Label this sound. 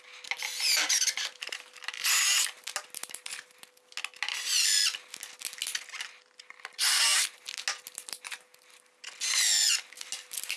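cordless drill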